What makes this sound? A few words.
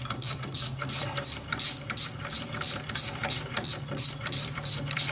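ratchet wrench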